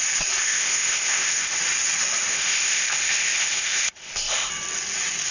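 Vegetables and tomato frying in hot oil in a metal wok, a steady sizzle, with a metal spatula stirring them. The sound drops out for a split second about four seconds in.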